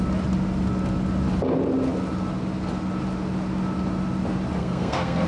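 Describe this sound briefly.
Diesel engine of a tracked demolition excavator running steadily.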